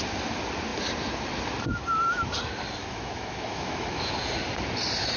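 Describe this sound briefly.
Steady rush of flowing water.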